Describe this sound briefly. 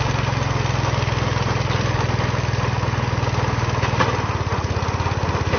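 Small rototiller engine running hard.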